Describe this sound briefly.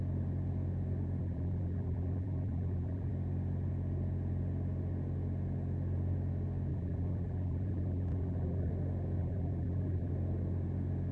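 Steady low hum of an idling engine.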